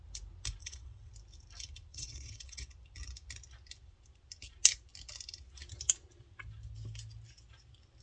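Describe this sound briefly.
Small handling sounds of a metal binder clip and its wire handles being fitted into a leather cover: scattered sharp metallic clicks and light scratching and rustling.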